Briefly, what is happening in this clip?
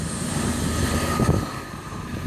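A Virgin Class 390 Pendolino electric train sounds two blasts on its horn.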